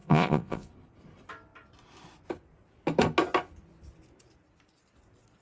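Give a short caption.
Steel hand tools and puller parts clinking and clattering against each other and the cast iron engine block, as the valve-guide puller nut is backed off after the bolt has bottomed out.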